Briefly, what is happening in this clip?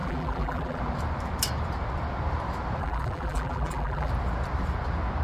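A few light, sharp metallic clicks and taps as a small evaporator fan motor and its aluminium fan blade are handled, over a steady low background rumble.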